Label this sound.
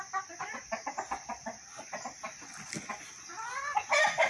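rooster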